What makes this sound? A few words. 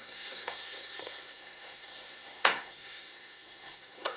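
frying butter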